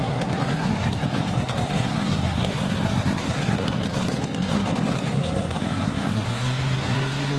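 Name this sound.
truck engine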